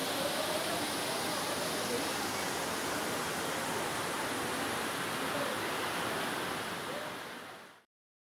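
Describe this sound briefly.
Waterfall cascading over rock into a pool.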